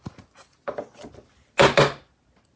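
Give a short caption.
Trading cards and a clear plastic card holder handled by hand: faint scattered clicks and rustles.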